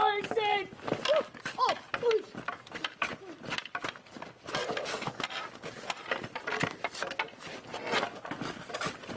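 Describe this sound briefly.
Street hockey sticks clacking and scraping on pavement in quick, irregular knocks, with children shouting in between.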